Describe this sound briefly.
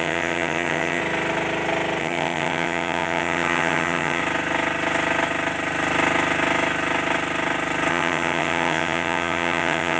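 Honda Wolf SF 2900DXE 2200-watt petrol generator running steadily under a heavy electrical load, drawing about 10 amps at 226 volts, near its rated output.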